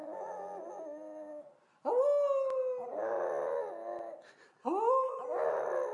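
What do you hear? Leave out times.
Small black flat-faced dog howling.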